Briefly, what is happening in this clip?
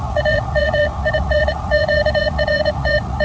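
Morse code (CW) received on the Elecraft KX2 transceiver's speaker: one steady tone keyed on and off in dots and dashes, with short pauses between words, over a hiss of band noise.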